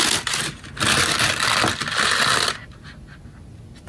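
Heavy breathing through a mouth full of spicy jelly beans: a few long, rushing breaths over the first few seconds, then quiet near the end.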